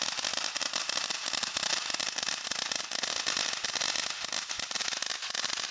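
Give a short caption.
Dominator Jungle King firework fountain burning: a loud, steady hiss of the spark jet, packed with rapid irregular crackles and pops.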